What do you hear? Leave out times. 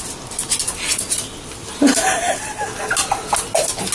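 Small terrier scrabbling and biting at a large marrow: scattered light clicks and taps of claws on the tiled floor and teeth on the marrow's skin.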